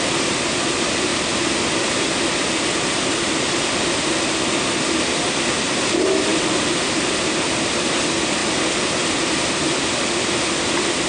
вулиця Черняховського, Вінниця, Вінницька область, Україна - Alley12,7sound19 SabarivskaHPP
Ukraine / Vinnytsia / project Alley 12,7 / sound #19 / Sabarivska HPP